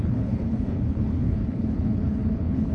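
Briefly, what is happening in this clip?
Steady low drone inside the cabin of an Airbus A350-900 on the ground, its Rolls-Royce Trent XWB engines running at idle.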